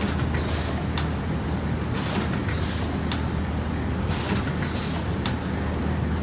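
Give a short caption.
Jelly sachet form-fill-seal packing machine running.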